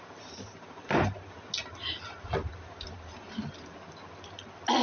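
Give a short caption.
A few short coughs and throat-clearing sounds spaced apart.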